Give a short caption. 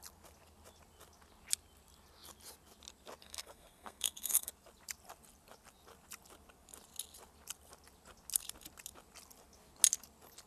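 Close-miked eating: chewing and crunching a meal of blanched blood cockles and fresh raw vegetables, with many short sharp clicks and scrapes over a low steady hum.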